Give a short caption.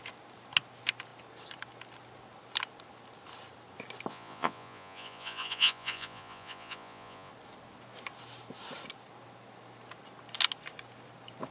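Hard plastic pieces of a Square-2 twisty puzzle clicking and clacking as they are handled, prised off the puzzle and set down: a string of sharp, irregular clicks.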